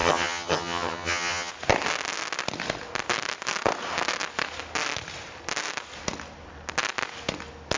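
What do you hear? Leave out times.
Consumer aerial fireworks barrage firing: rapid launch thumps, bursting pops and crackle.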